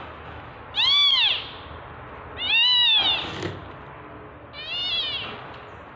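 Newborn kitten mewing three times, each call high-pitched and rising then falling; the second is the loudest and the third is shorter and softer.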